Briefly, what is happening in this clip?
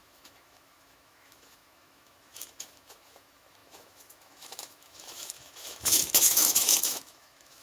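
Short bursts of rustling and brushing close to the microphone.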